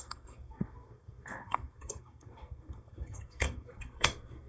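Topps Chrome baseball cards being flipped through by hand: faint, irregular clicks and snaps as the card edges slide off one another, with a few louder clicks in the second half.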